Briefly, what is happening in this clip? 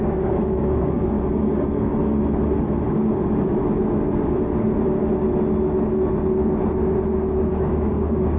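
Interior running noise of a JR Central 313 series electric train's motor car (Toshiba IGBT VVVF drive): a steady rumble of wheels on rail with a constant motor hum at a steady speed.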